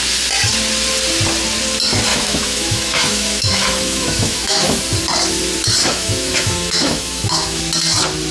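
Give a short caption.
Day-old cooked rice sizzling in a hot oiled steel wok as it is stir-fried with shrimp and peas, a metal spatula scraping and clacking against the wok many times. The sizzle eases a little as the rice takes up the heat, while the spatula strikes go on.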